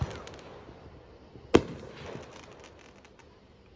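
Aerial fireworks bursting: crackles trail off, then one sharp bang about two seconds in, followed by a spatter of crackling.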